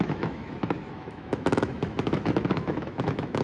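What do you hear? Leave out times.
Aerial fireworks display: a dense, continuous barrage of shell bursts and crackling that comes in waves, with several heavier volleys.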